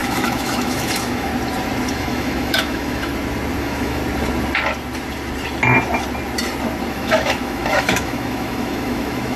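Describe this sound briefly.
Metal slotted spatula stirring a thick cream sauce in a non-stick frying pan, with scattered sharp clicks and knocks as it strikes and scrapes the pan, over a steady low hum.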